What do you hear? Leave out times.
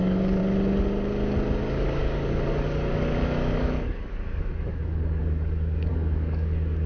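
1993 Chevrolet Corvette's V8 heard at the tailpipes of its X-pipe exhaust while driving.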